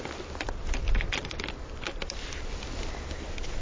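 Irregular clicks and taps of a spotting scope being handled and adjusted on its tripod, bunched in the first half, over a low rumble of wind on the microphone.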